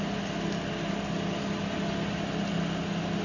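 Steady machine hum with a low, unchanging tone and no breaks.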